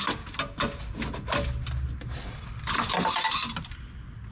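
Long metal engine-oil dipstick being pulled and handled to check the oil level: scraping rasps of metal sliding in the dipstick tube, one at the start and one about three seconds in, among a run of clicks and knocks.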